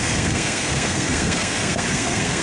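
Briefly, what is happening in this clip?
Seibu 6000-series electric commuter train running on the track.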